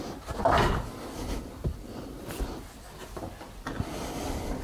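A single sharp knock less than a second in, with a short rattle trailing after it, then a few faint small clicks.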